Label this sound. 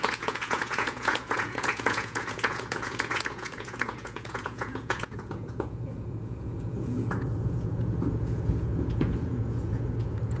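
applause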